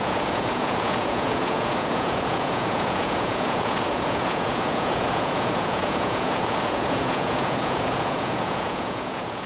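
A steady, even hiss like static or rain, with no pitch or rhythm. It starts suddenly and begins to fade near the end.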